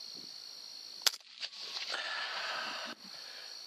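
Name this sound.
rifle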